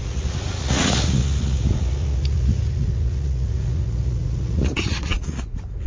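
Wind buffeting the microphone with a steady low rumble as a paraglider comes in to land, swelling in a loud gust about a second in. Near the end, a run of short rustling and scuffing noises as the pilot touches down on the sand and the wing comes down.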